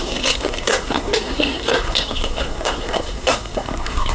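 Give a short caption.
Close-miked eating of a seafood boil in sauce: chewing, biting and lip-smacking, mixed with frequent short clicks and smacks as fingers pull mussels and other pieces from the bowl.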